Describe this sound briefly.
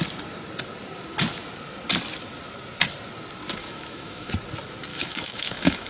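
Large knife chopping freshly dug cassava roots off their stems.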